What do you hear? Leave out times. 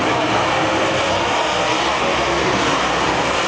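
A pack of dirt late model race cars running laps on a dirt oval, their V8 engines making a steady, dense drone with no single car standing out.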